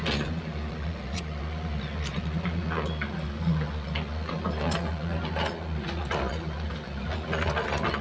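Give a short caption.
Hitachi hydraulic excavator's diesel engine running steadily as it digs earth and loads a dump truck.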